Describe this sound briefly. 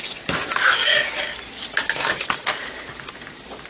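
Paper rustling with scattered light metallic clicks and taps as a metal ruler presses staple prongs flat against a folded paper signature, ending in a louder metal clack as the ruler is lifted and the binder clips are handled.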